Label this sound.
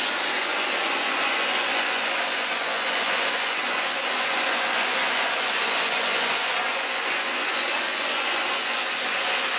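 gas torch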